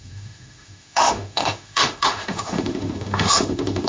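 Metal spoon scraping and knocking against a metal wok as scrambled egg is scooped out. After a quiet first second come several short, sharp scrapes and clinks.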